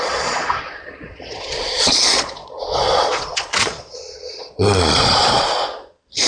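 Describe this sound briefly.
Close, irregular rustling and breathy noises from someone pushing on foot through dry brush.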